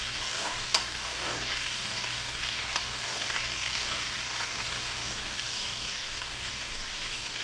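Small bluegill fillets deep-frying in a wok of hot oil: a steady crackling sizzle. A metal slotted spoon stirs them and clinks sharply against the pan twice, about a second and three seconds in.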